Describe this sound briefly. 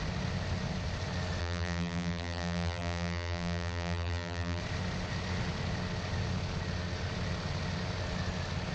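Flex-wing microlight trike in cruise: its pusher engine and propeller drone steadily at a constant pitch, with a rush of wind across the wing-mounted microphone.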